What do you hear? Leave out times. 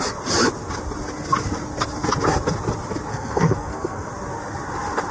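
A sika deer hide being handled and smoothed by hand, giving irregular soft rustles and light knocks.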